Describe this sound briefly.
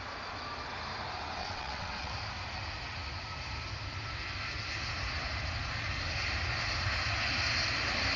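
Twin-engine jet airliner at takeoff power on its takeoff roll. The engine noise builds steadily.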